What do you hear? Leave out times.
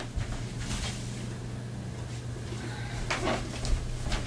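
Rustling and scattered light clicks and knocks of small objects being handled, over a steady low hum.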